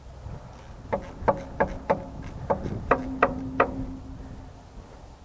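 Ratchet wrench turning the bolts of a tractor's hydraulic lift distributor: about nine sharp metallic clicks over three seconds, roughly three a second, with a brief low hum under the last few.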